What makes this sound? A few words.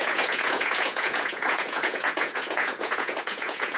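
applause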